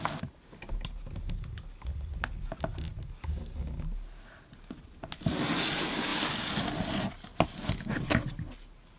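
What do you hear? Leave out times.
Stylus pen packaging being handled: a cardboard box with a foam insert, a cable and a paper manual.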